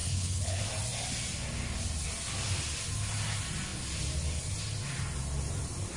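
Steady hiss of compressed air from a cylinder leak-down tester, over a low, uneven rumble.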